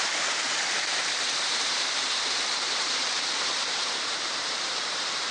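Steady rush of water running over rocks, an even hiss with no breaks.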